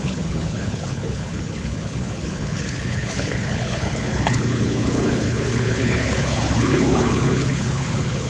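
Steady low rumbling hum of background noise, with a few faint clicks.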